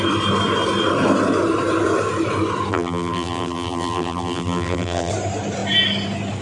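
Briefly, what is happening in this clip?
Steady hum of sugar-mill machinery and idling tractor engines at the cane carrier, with people's voices over it.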